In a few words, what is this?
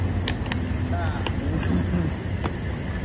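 traffic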